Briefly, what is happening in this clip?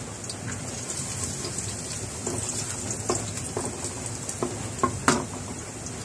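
Chopped garlic sizzling in hot oil in a metal wok, the sizzle growing louder in steps.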